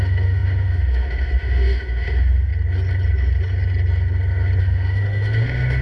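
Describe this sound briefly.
Polaris RZR 1000 side-by-side's parallel-twin engine heard from inside the open cab while crawling over rocky ground, its pitch rising and falling as the throttle is worked.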